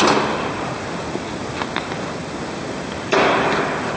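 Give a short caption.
Handling clicks and knocks of a grease gun barrel and a plastic jug over a metal tool cart.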